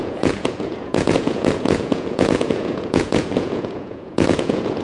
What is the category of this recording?
Soundscapes > Urban